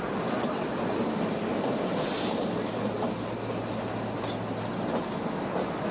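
Narrow-gauge passenger coaches running round a curve, heard from the coach: a steady rumble of wheels on rail with irregular clicks over the rail joints. A brief hiss comes about two seconds in.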